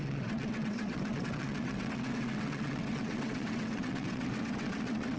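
Tractor engine running under load as it drives a Kadıoğlu Vibrope rope tree shaker shaking an almond tree. The engine note shifts about half a second in, and a fast rattle runs over it until near the end.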